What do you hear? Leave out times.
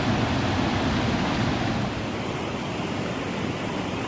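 Rushing water pouring steadily down a cascade.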